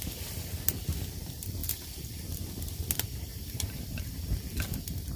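Wood campfire burning, with scattered sharp crackles and pops at irregular intervals over a low rumble.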